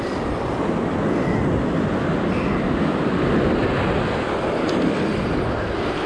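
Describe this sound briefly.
Heavy surf breaking over a rocky shore, with wind buffeting the microphone.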